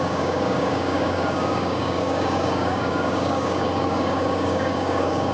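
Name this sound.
boat engine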